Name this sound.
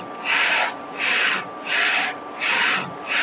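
printer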